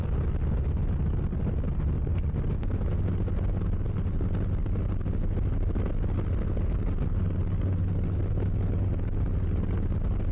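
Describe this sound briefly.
Harley-Davidson Low Rider S's Milwaukee-Eight V-twin with Cobra slip-on exhausts, running steadily under way as the motorcycle is ridden.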